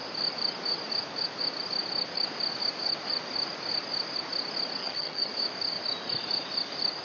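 A cricket chirping, faint, in a steady run of evenly spaced high-pitched chirps.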